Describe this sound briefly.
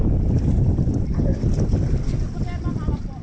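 Wind buffeting the microphone over lapping, splashing sea water, with excited voices of people in the water coming through a few times.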